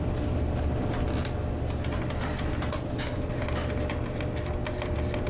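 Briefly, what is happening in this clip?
Small screwdriver working the screws of a laptop's heatsink.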